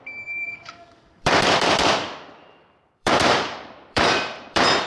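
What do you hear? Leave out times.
Semi-automatic pistol fired in rapid strings, several quick shots at a time with brief pauses between strings as the shooter moves from position to position.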